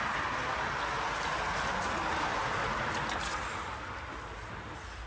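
A passing car's road noise: a steady rush that fades away over a few seconds.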